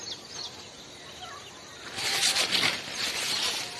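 Sorghum leaves and stalks rustling and brushing together as someone pushes through the crop, loud for about two seconds from around the halfway point. Faint bird chirps come before it.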